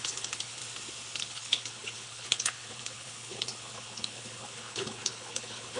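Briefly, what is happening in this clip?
Hot oil sizzling in a pan after frying sliced shallots.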